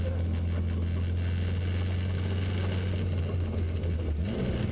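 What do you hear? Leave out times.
Subaru STI's turbocharged flat-four engine heard from inside the cabin, a loud steady low drone as the car drives at a constant engine speed.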